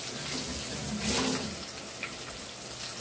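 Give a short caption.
Chopped onions sizzling in hot oil in a nonstick kadai, a steady hiss.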